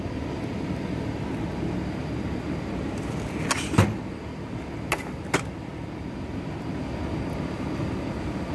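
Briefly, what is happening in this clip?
Toolbox drawers being pulled open and pushed shut, with sharp metal clacks and knocks as they hit their stops and the tools inside shift, over a steady low mechanical hum.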